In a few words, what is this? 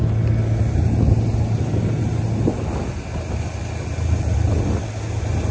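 vehicle engine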